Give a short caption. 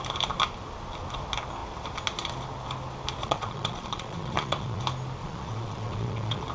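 Light, irregular clicks and rustles of hands handling electrical wire and small barrel crimp connectors, over a faint low hum that comes and goes.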